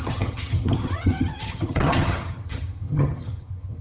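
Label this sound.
door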